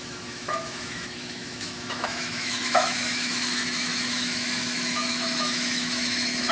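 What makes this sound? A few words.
electric motor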